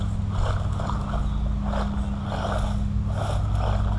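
Haiboxing Rampage electric RC truck driving across grass and dirt at a distance: faint, uneven motor and tyre noise that rises and falls, over a steady low hum.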